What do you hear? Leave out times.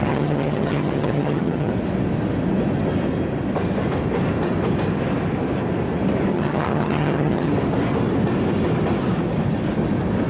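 Freight train of covered hoppers and tank cars rolling past close by: a steady heavy rumble with wheels clacking over the rail joints.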